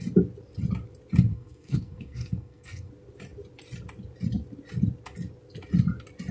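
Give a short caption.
Plastic filter sump of a GE GXWH40L whole-house water filter being unscrewed by hand from its cap.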